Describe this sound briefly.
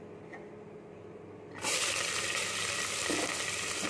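Slotted metal spatula tapping in a pressure cooker of hot oil and whole spices.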